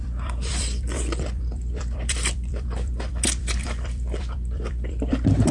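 Close-up eating sounds of a person chewing and sucking in lo mein noodles: scattered wet mouth clicks over a steady low hum, with a louder burst of mouth noise near the end.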